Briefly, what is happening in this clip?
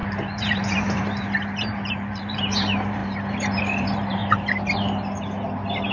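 Small birds chirping in short, scattered calls over a steady low hum, with a few sharp clicks or knocks.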